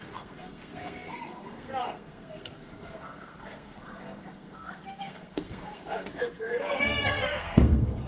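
Outdoor voices of spectators and young players chattering and calling out. Near the end a loud high-pitched shout rises and falls, and a short dull low thump comes with it.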